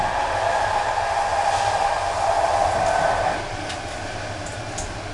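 Running noise of a moving express train heard from inside a passenger coach: a steady rumble and hiss with a whine that fades about three and a half seconds in, and a couple of light clicks near the end.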